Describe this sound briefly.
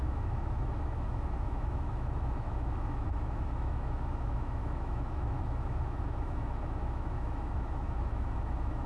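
Steady low rumble of background noise, even throughout, with no distinct events.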